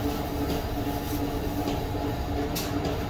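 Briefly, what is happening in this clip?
Steady machinery hum with a constant low tone, with a few clicks and knocks.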